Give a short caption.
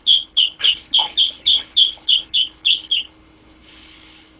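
Lone duckling peeping.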